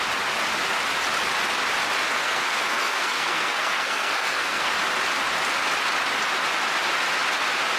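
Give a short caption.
Heavy downpour: rain falling steadily as one dense, even hiss.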